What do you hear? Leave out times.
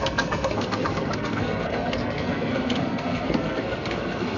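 Miniature steam locomotive passing close by.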